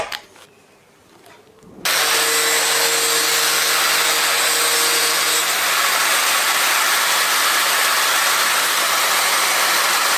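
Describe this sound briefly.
Sharp metal clicks and knocks as the side handle's brass air-hose quick coupling is snapped into and out of the angle grinder's gearhead.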